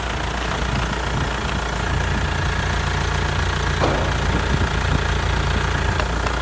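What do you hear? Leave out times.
Hyundai Sonata NF's 2.0-litre D4EA four-cylinder common-rail turbodiesel idling steadily, heard up close in the engine bay.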